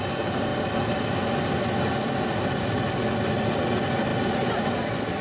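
Small model gas-turbine jet engine running steadily at idle: a dense even rush with a steady high-pitched whine over it.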